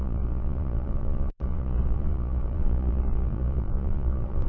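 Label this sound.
car interior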